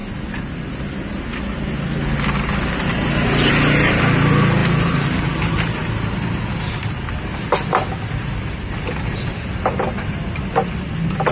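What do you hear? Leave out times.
Sharp clicks, taps and scrapes of a utensil on ceramic plates in scattered clusters as ketoprak is plated and scraped into a paper wrapper. A motor vehicle passes on the street.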